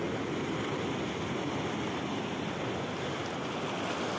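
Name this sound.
ocean waves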